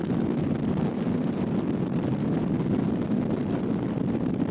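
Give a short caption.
Buell Ulysses XT's 1203 cc air-cooled V-twin running steadily while the motorcycle cruises, mixed with wind rushing over the microphone.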